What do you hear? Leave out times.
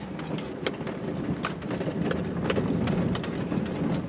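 Truck driving off-road across a rough grassy field, with a steady rumbling of the body and tyres broken by many small knocks and rattles as it bounces over the ground.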